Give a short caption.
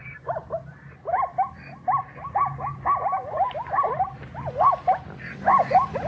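Zebra calling.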